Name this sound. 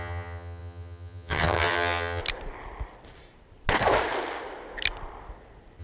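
revolver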